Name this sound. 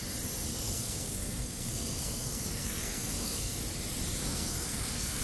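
spray gun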